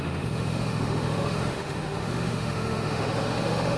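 Yamaha MT-10's crossplane inline-four engine running steadily at low revs.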